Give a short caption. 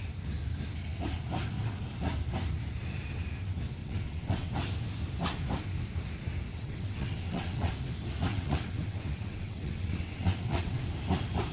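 Container freight train's wagons rolling past at speed.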